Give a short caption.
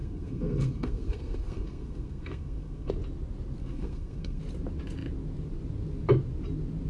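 Scattered light clicks and knocks of tools at work on the van's wheel as its wheel nuts are cracked loose.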